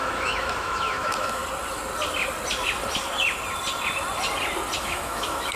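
Birds chirping in many short calls over a steady insect buzz, with a single sharp click near the end.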